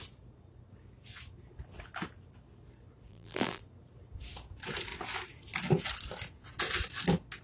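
Plastic blister packs and packaged craft supplies being picked up and moved about, crinkling and rustling in irregular bursts that grow busier in the second half.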